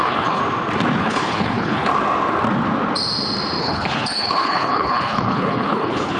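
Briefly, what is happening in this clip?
Handball rally: the rubber ball smacking repeatedly off the walls and floor, with sneakers squeaking in short bursts on the hardwood floor.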